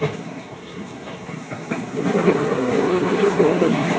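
Train running, heard from inside the passenger carriage: a steady rumble with a few clicks, which grows louder about two seconds in, with a steady high tone over it.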